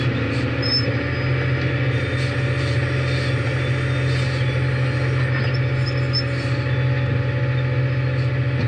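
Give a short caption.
Cat 615 paddle-wheel (elevating) scraper working as it loads its bowl: the diesel drives a steady, loud drone, with scattered clicks and clanks from the elevator flights and chains.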